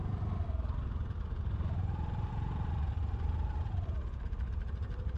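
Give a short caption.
Motorcycle engine running as the bike climbs a hill road, under a loud steady wind rumble on the microphone.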